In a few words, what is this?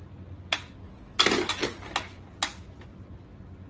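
metronome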